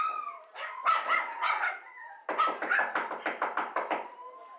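A litter of four-week-old Rottweiler puppies yipping and barking in high, thin voices, many short calls overlapping, with a quick run of yaps about halfway through and a thin whine near the end.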